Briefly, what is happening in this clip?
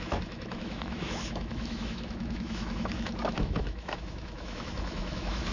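A small skiff's outboard motor running steadily at trolling speed, with wind and water noise.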